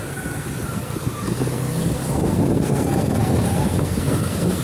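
Vehicle engine running under a steady high whine that sinks slowly in pitch and jumps back up about three and a half seconds in, over a low rumble with wind on the microphone.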